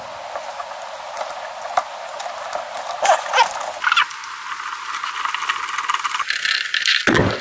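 Light rustling and small clicks of wires and plastic fittings being handled as a switch-and-socket panel is fed through its nut and fitted into a plastic box, with a louder plastic knock near the end.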